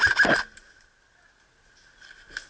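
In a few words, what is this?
airsoft gun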